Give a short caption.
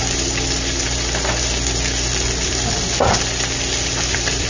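Bratwurst sausages frying in oil in a pan: a steady sizzle.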